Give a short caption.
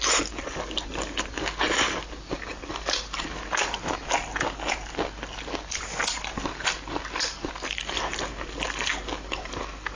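Close-miked eating.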